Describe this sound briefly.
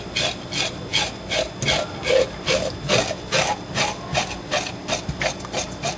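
Scales being scraped off a gutted rainbow trout.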